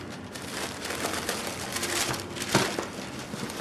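White paper wrapping crinkling and rustling in irregular bursts as hands pull it open in a cardboard box and lift out a knitted sweater, loudest about two to three seconds in.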